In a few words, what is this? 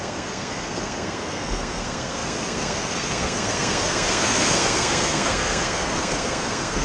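river rapids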